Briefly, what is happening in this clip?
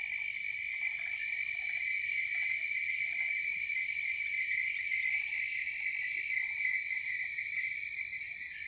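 A steady, high-pitched chorus of crickets trilling without a break, with short lower calls of frogs scattered through it and a couple of faint clicks.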